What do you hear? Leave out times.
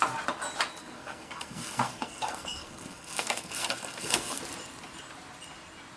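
Handling of a printer's power cable inside its plastic bag.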